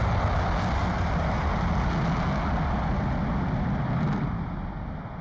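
The four General Electric F101 turbofans of a B-1 Lancer at full afterburner on takeoff: a loud, steady rush of jet noise. About four and a half seconds in it turns duller and a little quieter as the bomber climbs away.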